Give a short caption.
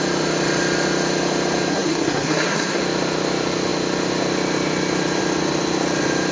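Mustang MT5025 mini CNC wood lathe running with a steady motor hum.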